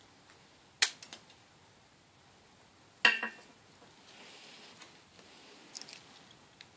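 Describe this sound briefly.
Scattered sharp metallic clicks and clacks of a laminated steel padlock being handled while aluminium-can shims are worked down beside its shackle, shimming the lock open.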